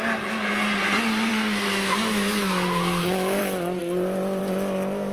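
Rally car engine held at high, nearly steady revs, with tyre squeal and skidding noise over it.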